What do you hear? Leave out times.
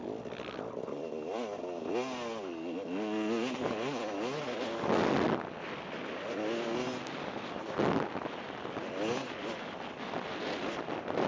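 KTM 250 SX two-stroke single-cylinder motocross engine racing on track, revving up and falling back again and again with throttle and gear changes.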